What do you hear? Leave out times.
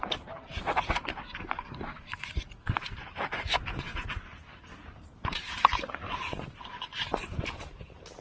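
Close-up rustling and irregular snips and crunches of rice paddy herb stems being cut and gathered by hand, coming in busy spells with short pauses.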